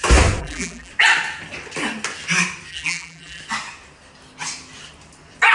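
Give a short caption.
Small white fluffy puppy yapping: about half a dozen short, sharp barks spaced out with pauses.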